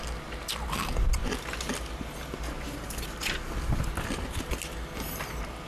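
A person chewing a crunchy toasted seaweed snack close to the microphone, with irregular crisp crunches.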